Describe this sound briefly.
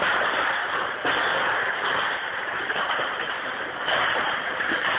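Crates of glass beer bottles rattling and clinking on a loaded pallet jack as it is hauled over concrete, with frequent irregular sharp knocks from the crates and bottles.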